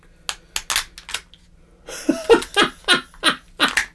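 A few sharp crackles as the wrapper of a Kinder Joy egg is peeled off, then a man laughing from about two seconds in.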